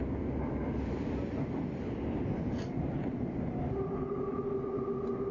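Metro train running through a tunnel: a steady rumble of wheels on the rails. About three and a half seconds in, a steady whine joins the rumble.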